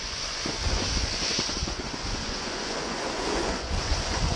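Wind buffeting the action camera's microphone: a steady rushing noise with a low rumble underneath.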